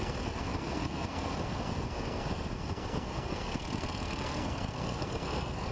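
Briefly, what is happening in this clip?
1979 Yamaha XT500's air-cooled single-cylinder four-stroke engine running steadily under way, at an even level throughout.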